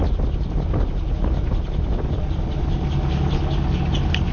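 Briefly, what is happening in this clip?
AutoGyro MTOsport gyroplane's engine and pusher propeller running steadily with a low, even hum.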